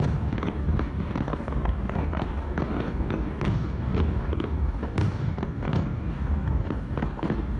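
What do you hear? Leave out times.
Aerial fireworks display.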